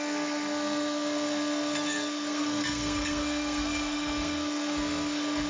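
Homemade CNC router's spindle running with a steady whine while its end mill cuts through MDF, with a vacuum hose held at the bit sucking up the dust.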